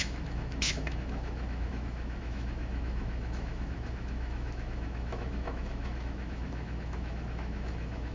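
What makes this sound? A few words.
spray bottle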